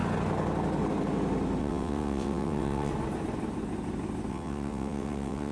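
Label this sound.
truck engine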